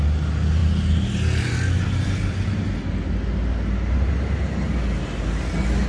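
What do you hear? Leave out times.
Street traffic noise: vehicle engines running and passing by, a steady low rumble that swells and fades as vehicles go past.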